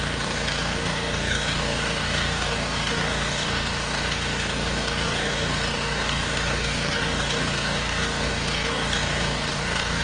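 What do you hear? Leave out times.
Honda engine of a gas pressure washer running steadily at one unchanging speed, driving the pump of a homemade hydro jetter while it jets a drain.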